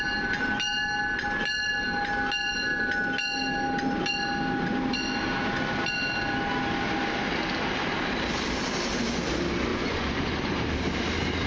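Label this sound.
passenger train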